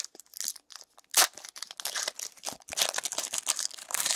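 Hands handling trading cards and a crinkly pack wrapper: a run of rustling, crinkling and quick card flicks, loudest about one and a half seconds in and again through the second half.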